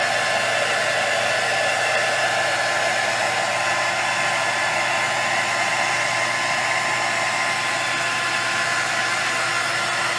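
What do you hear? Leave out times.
Handheld craft heat gun blowing steadily on wet epoxy resin, heating it to bring bubbles to the surface and pop them.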